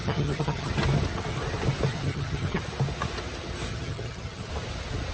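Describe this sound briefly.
Komatsu D20P bulldozer at work: a rough, steady machine rumble under irregular knocks and clatter.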